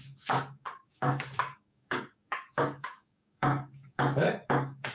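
Table tennis ball clicking back and forth between paddles and a wooden dining table in a slow rally, about a dozen hits roughly half a second apart, some with a deeper knock. A short laugh at the very end.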